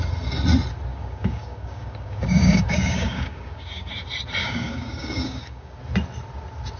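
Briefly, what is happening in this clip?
Cattaraugus 225 Quartermaster knife blade being sharpened by hand.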